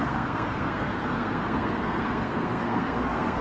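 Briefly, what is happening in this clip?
Steady road traffic noise from cars passing on a busy road.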